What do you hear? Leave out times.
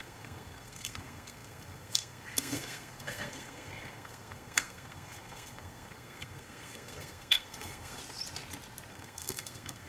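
Hands handling cardboard and paper craft pieces on a table: scattered light clicks, taps and short rustles as pieces are pressed down and moved.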